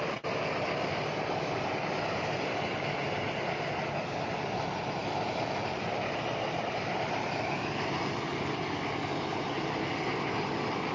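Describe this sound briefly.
Tractor-driven paddy thresher running steadily, its threshing drum and the tractor engine making one continuous mechanical noise.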